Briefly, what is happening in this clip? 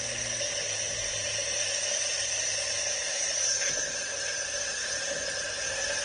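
Steam wand of a Saeco Poemia espresso machine hissing steadily with a high whistle as it spits out very hot water and steam, flushing descaling solution through the steam circuit.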